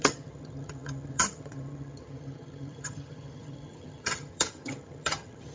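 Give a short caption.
A pressure cooker's metal lid and pot being handled as the cooker is opened.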